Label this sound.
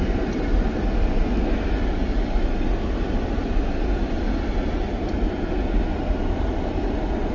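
car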